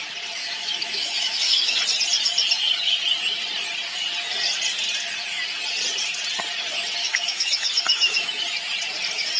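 Several birds singing and calling at once, with bursts of rapid high trills about a second in and again about seven seconds in.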